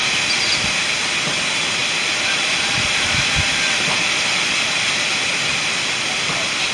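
Steady outdoor hiss with a few faint, scattered chirps, and some low bumps about halfway through.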